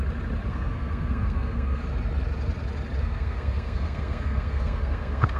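Steady low engine rumble of trains at a railway platform, with one brief knock near the end; no horn sounds.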